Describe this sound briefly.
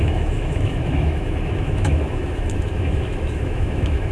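Steady low rumble of a moving train heard from inside the carriage: the running noise of wheels on the rails and the rolling carriage.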